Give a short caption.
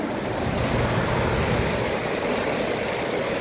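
Fast river current rushing and splashing over rocks at the water's edge, a steady wash of water noise.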